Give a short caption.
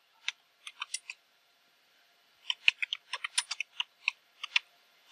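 Computer keyboard keys clicking as a command is typed, in two quick runs of keystrokes.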